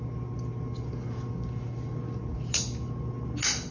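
Two sharp clicks from a Kubey Raven folding knife being handled, about two and a half seconds in and a second apart, over a faint steady hum.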